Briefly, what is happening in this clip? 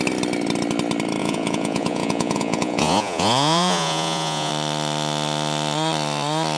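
Ported two-stroke Husqvarna 372XP chainsaw bucking a fallen log.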